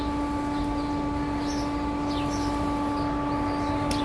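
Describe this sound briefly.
Small birds chirping, short falling chirps scattered throughout, over a steady hum of several fixed tones that runs without change.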